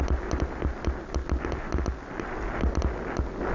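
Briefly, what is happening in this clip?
Bicycle rattling and clacking as it rides over a rough, rutted dirt track.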